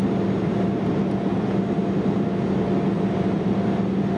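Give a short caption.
Steady in-flight cabin noise inside an Embraer E-175, from its GE CF34 turbofan engines and the airflow, with a steady low hum.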